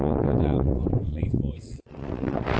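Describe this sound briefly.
Wind buffeting the microphone in loud gusts.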